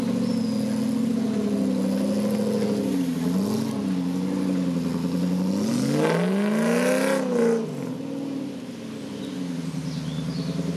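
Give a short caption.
Range Rover 3.9-litre V8 working under load through muddy ruts, its note wavering with the throttle.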